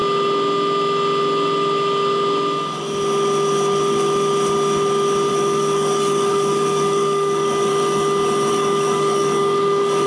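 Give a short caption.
Milling machine spindle running steadily while drilling a cross hole through a turned steel pin.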